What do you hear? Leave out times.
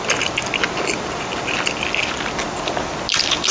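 Close-miked eating of noodles: soft chewing with several louder, noisy mouthfuls of pasta, and occasional sharp clicks of a wooden fork and spoon against the plate.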